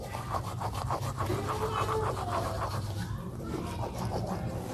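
Toothbrush scrubbing teeth in quick back-and-forth strokes, strongest in the first three seconds.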